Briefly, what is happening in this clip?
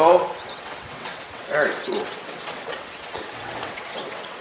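Quarter horse walking on arena dirt, its hoofbeats faint.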